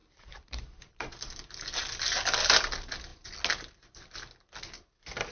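Foil trading-card pack wrapper torn open and crinkled, a faint rustle over a couple of seconds, followed by a few light ticks of cards being handled.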